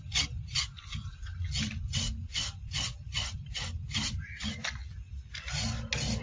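A hand scraper stroking singed hair off a hog's skin in quick repeated rasping scrapes, about three strokes a second, with a short pause about four and a half seconds in.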